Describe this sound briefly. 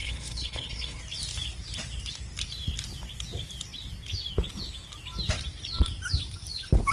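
Several puppies eating together from a bowl.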